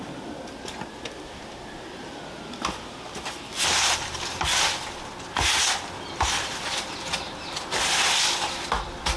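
Irregular scraping and rustling strokes, a dozen or so from about two and a half seconds in, as clippings and debris are cleared by hand off stone paving.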